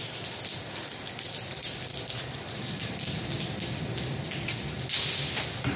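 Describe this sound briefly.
Rainwater leaking into an underground car park, splashing and dripping onto the flooded concrete floor: a steady wash of water with many sharp drops falling through it.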